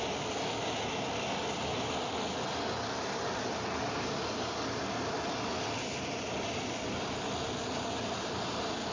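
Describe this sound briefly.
Boeing C-17A Globemaster III's turbine engines running steadily at idle on the ground, a loud, even jet rush with no change in pitch.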